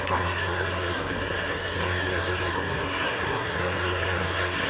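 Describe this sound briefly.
Steady low drone of ship engines under way, a deep even hum with a hiss above it.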